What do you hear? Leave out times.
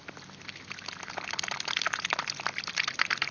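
Pekin and Cayuga ducks dabbling with their bills in a water bowl and wet mud.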